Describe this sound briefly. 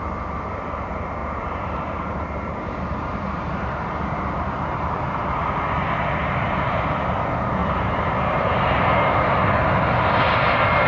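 Airbus A320 jet airliner on final approach.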